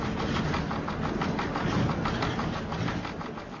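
Water-driven millstones grinding wheat. The wooden feed shoe, shaken by the iron damsel on the stone spindle, gives a rapid, even clatter over a steady low rumble of the running stones.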